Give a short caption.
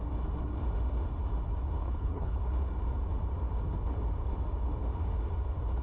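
Motorcycle riding at a steady speed: the engine runs at constant revs under a heavy low rumble of wind and road noise.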